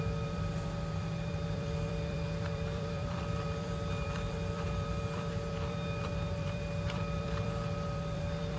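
Steady hum of workshop machinery holding several fixed tones, with faint scattered ticks from about three seconds in.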